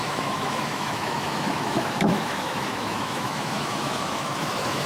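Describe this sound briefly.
Steady faint outdoor hiss.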